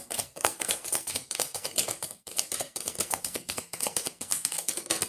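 Angel Guide Oracle cards being shuffled by hand: a fast, dense stream of card clicks and flicks, with a short break about two seconds in.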